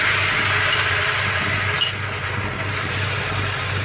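Duck feet and lotus root sizzling in a hot stainless steel pan as water is poured in from a bowl, the hiss thinning out about halfway through. A light click about a second in and a sharp metallic clink about two seconds in.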